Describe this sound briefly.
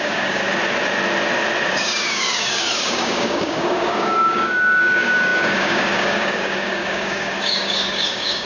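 Electric circular saw running in its drum-shaped hood and cutting through a banana stem.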